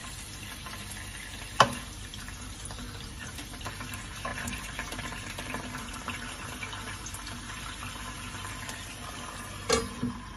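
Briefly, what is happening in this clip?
Small sausages frying in a little oil and water in a pan, a steady sizzling, bubbling hiss.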